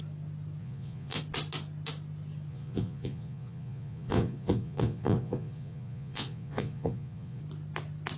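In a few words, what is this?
cat toy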